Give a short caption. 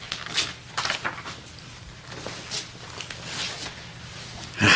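Magazine pages rustling and turning as they are leafed through, a series of short papery crackles.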